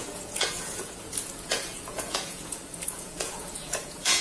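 A plastic spatula stirring a thick tomato sauce in an aluminium pot, knocking against the pot's side about twice a second, with the loudest knock near the end.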